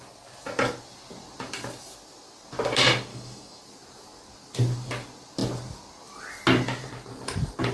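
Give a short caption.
Long thin wooden rolling pin knocking and thudding on a plastic-covered table as börek dough is rolled out, in irregular separate knocks.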